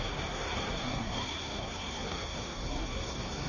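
Steady outdoor background noise: an even low rumble with faint steady high tones above it, and no distinct events.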